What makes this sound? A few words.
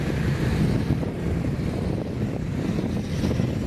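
vehicle convoy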